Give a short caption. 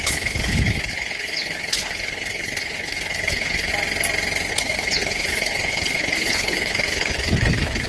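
JCB 3DX backhoe loader's diesel engine idling steadily.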